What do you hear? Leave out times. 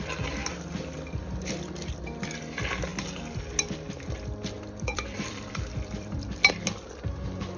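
A plastic spoon stirring split chickpeas (chana dal) through a thick tomato masala in a deep pan on the heat, with wet scraping and a light sizzle.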